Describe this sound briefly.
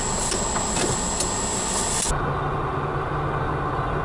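Car driving noise picked up by a dashboard camera inside the cabin.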